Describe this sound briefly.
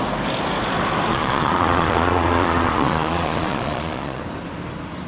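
A road vehicle passing by.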